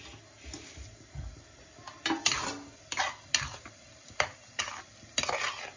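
A spoon stirring and scraping in a cooking pan: a run of sharp scraping strokes, several a second, through the second half.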